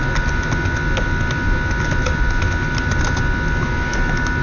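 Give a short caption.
Computer keyboard typing: faint, irregular key clicks, with a faint steady tone underneath.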